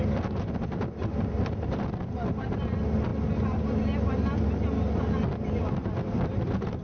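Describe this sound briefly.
Car engine heard from inside the cabin while driving, its pitch climbing as it accelerates and falling back at gear changes.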